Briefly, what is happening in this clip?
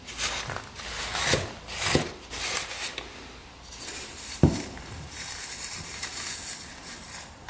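Silencer packing wool being rolled tight and rubbed by hand, with rustling, scraping strokes as it is wrapped around the perforated core and worked into the silencer canister.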